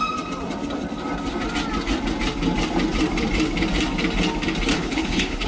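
A machine running steadily, with a fast, even clatter.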